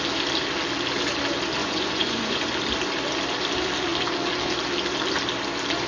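Bacon frying in a pan on an induction cooktop: a steady sizzle with fine crackles throughout.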